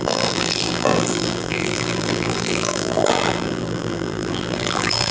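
Water poured from a glass into a pressure cooker of curry, landing in four short, sudden splashes with knocks, a second or two apart.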